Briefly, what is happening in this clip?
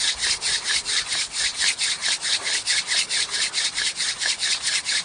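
Hand drill: a wooden spindle spun back and forth between the palms.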